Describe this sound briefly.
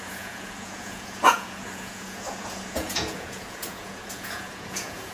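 Macaques moving about a metal wire cage with a water tub: scattered short knocks, rattles and splashes, with short animal calls in between.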